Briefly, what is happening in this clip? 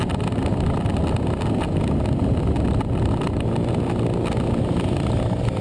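Motor scooter engine running at road speed, with heavy wind rush over the microphone; the engine note rises and falls at times through the bends.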